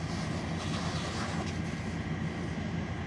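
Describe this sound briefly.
A large engine running at a steady speed.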